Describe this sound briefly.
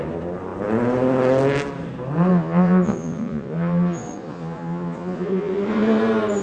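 Toyota GR Yaris rally cars at full throttle on a loose dirt surface, the engine note rising and falling again and again through gear changes and lifts, with short crackles in between.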